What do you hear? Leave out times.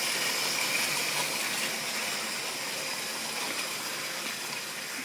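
Model railway goods train running on the track: a steady rolling rumble of wheels and motor that swells as the wagons pass close.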